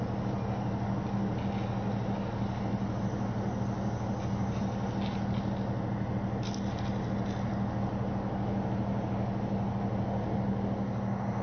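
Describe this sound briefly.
An engine running steadily at constant speed, with a low, even hum.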